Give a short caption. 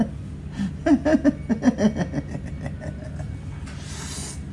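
A man's wordless vocal sounds while licking condensed milk from a tube.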